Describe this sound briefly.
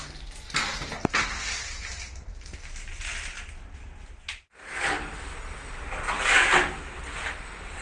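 Steel trowel scraping wet cement mortar.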